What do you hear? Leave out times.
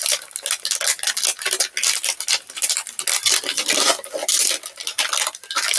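Plastic packaging of a Model Magic pack crinkling and tearing as it is pulled open by hand, a dense run of irregular crackles.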